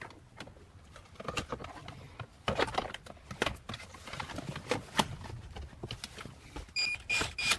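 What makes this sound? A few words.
car trim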